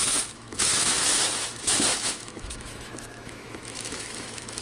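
Clear plastic bag crinkling as it is pulled off an inverter: three loud rustling stretches in the first two seconds or so, then only faint rustling.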